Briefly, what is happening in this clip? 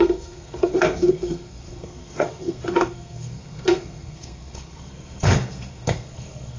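Irregular metallic clinks, taps and knocks as the transmission (CVT) cover of a Honda Vario 125 scooter is fitted back on and its bolts handled.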